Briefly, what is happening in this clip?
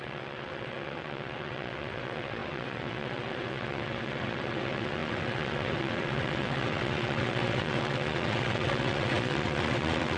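Lashup of diesel-electric freight locomotives, among them the heritage C class C501 with its EMD V16 645E3 two-stroke diesel, working under load as they approach, the engine drone growing steadily louder.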